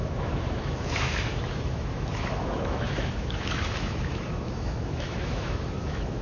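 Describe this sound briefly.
Waterside ambience: a steady low rumble of wind on the microphone, with small waves lapping softly at the shore a few times.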